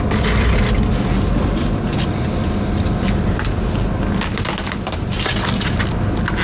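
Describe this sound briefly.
Bottled drinks being handled and set onto cooler shelves: irregular knocks, clicks and scrapes over a steady background hum.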